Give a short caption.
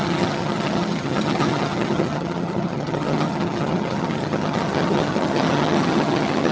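Heavy rain drumming on a car's roof and windshield, heard from inside the car, with a faint steady low hum underneath.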